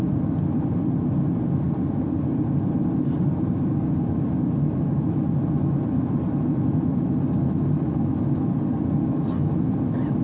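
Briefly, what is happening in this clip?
Steady jet airliner cabin noise during the climb after takeoff: the engines and airflow make an even, low drone heard from a window seat.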